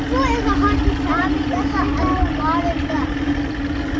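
Motorboat engine running at a steady pitch, with a low rumble underneath and faint voices in the background.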